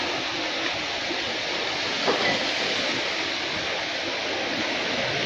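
Steady, even background noise like a hiss, with one short click about two seconds in.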